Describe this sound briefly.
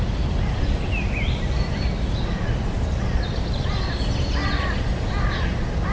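Birds chirping and calling in short notes that slide up and down, over a steady low rumble.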